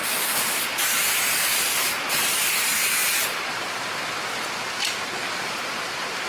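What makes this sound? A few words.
spray can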